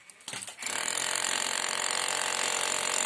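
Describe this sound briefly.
Corded electric chipping hammer with a pointed chisel bit hammering into a reinforced concrete slab edge: a loud, steady motor whine with rapid hammering. It runs, winds down when the trigger is released, and starts up again several times.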